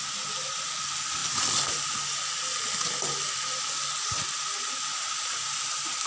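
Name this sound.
frying food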